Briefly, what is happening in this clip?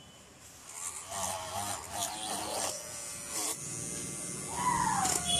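Homemade mini drill, a small DC motor with a chuck and bit, running with a steady whine while drilling a printed circuit board.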